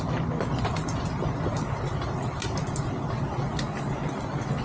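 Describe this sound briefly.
Chickens pecking and scratching at the ground as they feed: scattered light ticks and taps.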